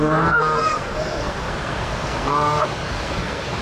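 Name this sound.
goose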